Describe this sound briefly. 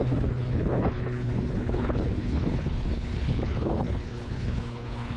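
A boat's engine running steadily under way, its pitch shifting a few times, with wind buffeting the microphone.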